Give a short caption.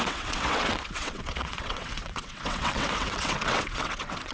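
Irregular dry crinkling and crunching rustles that keep going.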